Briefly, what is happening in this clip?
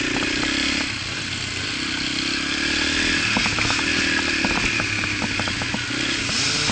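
Yamaha TT-R125 dirt bike's single-cylinder four-stroke engine running steadily at trail speed, with frequent knocks and rattles from the bike riding over rough dirt.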